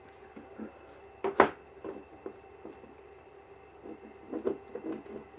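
Scattered light knocks and rubbing on a pine board platform as a hamster moves about on it and a hand brushes nearby. One sharper knock comes about a second in, and a cluster of smaller ones near the end, over a faint steady hum.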